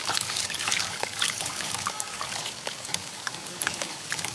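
A hand squelching and mixing water into a thick ground-spice paste in a metal basin: a wet, irregular sloshing full of small clicks.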